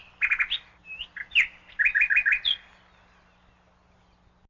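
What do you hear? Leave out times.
Bird chirping.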